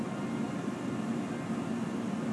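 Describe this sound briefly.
Steady, loud roar of a glassworks floor: the continuous din of furnaces and blowers, with a faint steady whine on top.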